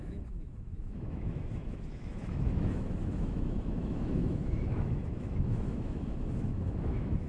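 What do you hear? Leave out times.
Wind rushing over the camera microphone in flight on a tandem paraglider: a loud, low, gusting rumble that swells and dips.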